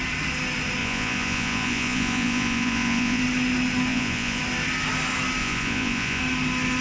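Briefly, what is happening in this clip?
CNC knife cutting machine running while its head cuts printed fabric: a steady machine hum with a strong low tone over a broad hiss.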